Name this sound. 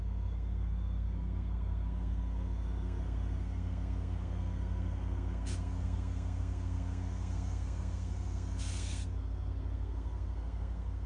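diesel locomotive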